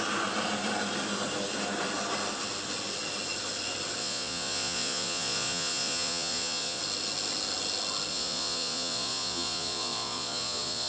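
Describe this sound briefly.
Hornby Dublo 0-6-0 R1 tank locomotive running on OO gauge track with a rake of coaches: a steady whirr of its electric motor and gears with the clatter of wheels on the rails, over a low steady hum.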